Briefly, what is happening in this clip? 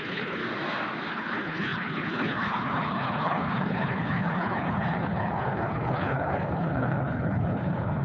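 Boeing 737-800's CFM56 turbofan engines running with a steady whine.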